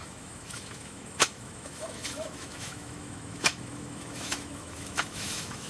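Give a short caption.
Camp gear being handled: a few sharp, separate clicks.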